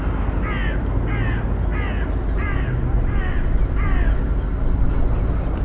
Weymouth harbour, Dorset, UK - Sunday afternoon on Weymouth harbour